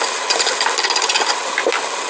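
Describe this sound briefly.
Yakisoba noodles, vegetables and an egg sizzling on a hot griddle plate, with metal tongs and a spatula clicking and scraping against the plate as the food is tossed and turned.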